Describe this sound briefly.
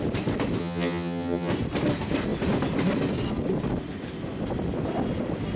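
Indian Railways passenger train running, heard from beside a coach.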